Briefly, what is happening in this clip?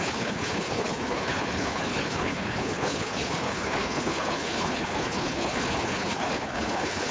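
Diesel freight locomotive air horn sounding for a grade crossing.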